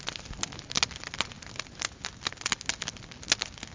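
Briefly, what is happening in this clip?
Fire crackling: a dense, irregular run of sharp pops and snaps over a steady hiss.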